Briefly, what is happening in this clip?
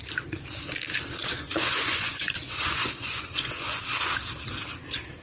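Raw Indian olives (jolpai) being bitten and chewed, a faint string of short crunches.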